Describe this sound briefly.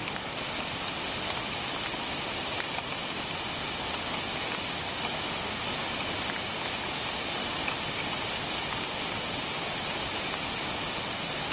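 A creek in flood, its muddy whitewater rushing steadily over rocks and debris.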